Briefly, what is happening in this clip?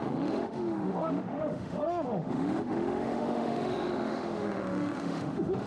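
Several eight-cylinder demolition derby car engines revving up and down, with a few sharp bangs from cars hitting each other.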